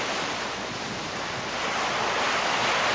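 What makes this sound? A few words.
wind and surf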